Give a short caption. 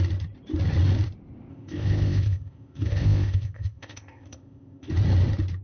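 Sewing machine stitching a canvas-backed kurti neck facing, run in many short stop-start bursts as the fabric is turned around the curve.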